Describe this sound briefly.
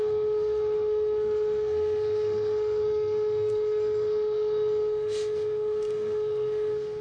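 A mobile phone's call tone played through its speaker close to the microphone while a call is being placed.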